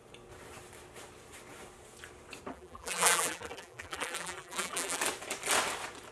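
Paper bag of breadsticks crinkling and rustling as it is picked up and pulled open, starting about two and a half seconds in after a few faint clicks.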